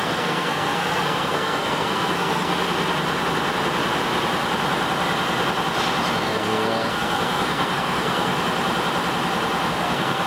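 Steady mechanical drone with a constant hum, even throughout, from a machine running close by.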